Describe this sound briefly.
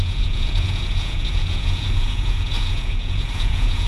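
Car driving along a road, heard from inside the cabin: a steady low rumble of engine and tyres with wind noise.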